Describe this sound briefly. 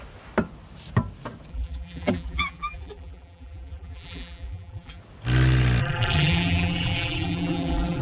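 Metal knocks and clinks of tyre-changing work on a jacked-up truck.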